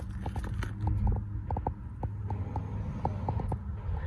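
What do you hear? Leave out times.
Handling noise and footsteps as the camera is carried low along a pickup's underside: a run of light, irregular clicks and taps over a steady low rumble.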